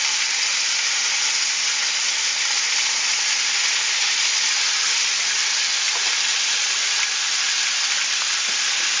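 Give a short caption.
Teriyaki-marinated chicken breasts sizzling on a hot cast-iron grill pan: a loud, steady frying hiss.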